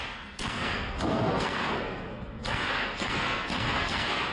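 A string of about nine gunshots fired one after another, roughly one every half second at an uneven pace, each followed by a brief echo.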